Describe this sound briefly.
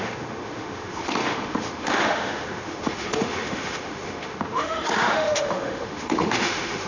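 Tennis rally on a clay court.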